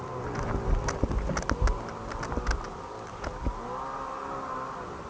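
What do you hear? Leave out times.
Snowmobile engine running ahead at a fairly steady pitch that wavers slightly.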